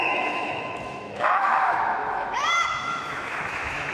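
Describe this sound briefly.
Kendo kiai: long, drawn-out shouts from the fighters, one after another, one rising in pitch.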